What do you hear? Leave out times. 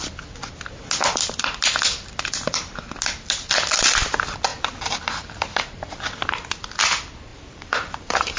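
Plastic packaging of a Wonder Ball candy egg being opened by hand: sharp clicks and crackles of the plastic shell and wrapper.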